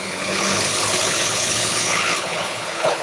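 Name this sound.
cut-off saw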